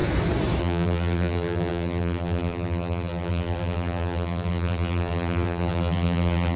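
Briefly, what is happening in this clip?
Long freight train of autorack cars rolling past at trackside: a steady, loud rumble and rattle of steel wheels on the rails.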